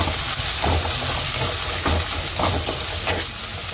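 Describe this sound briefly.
Chopped onions, tomatoes and green chillies sizzling as they go into hot oil with mustard seeds and cumin in a metal kadai, stirred with a steel ladle that clicks and scrapes against the pan.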